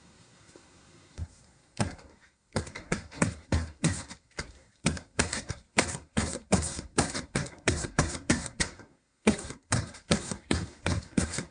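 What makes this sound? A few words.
knocking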